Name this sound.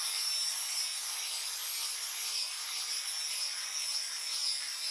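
angle grinder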